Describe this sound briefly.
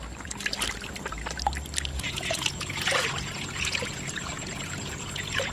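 Water pouring and splashing out of two pipes set in a mud dam into a basket fish trap, with many small splashes.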